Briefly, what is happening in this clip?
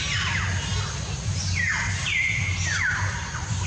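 A chorus of wild forest callers.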